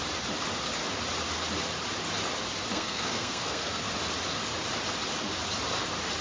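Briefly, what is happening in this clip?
Steady, even hiss of background noise.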